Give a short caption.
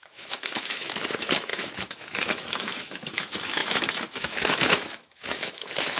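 Paper wrapping crinkling and rustling as it is pulled open and unfolded by hand.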